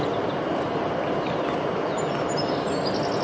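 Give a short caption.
Steady outdoor background noise with scattered short, high bird chirps.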